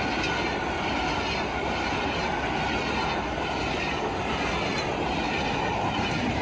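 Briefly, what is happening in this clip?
Steam-hauled passenger train passing at speed.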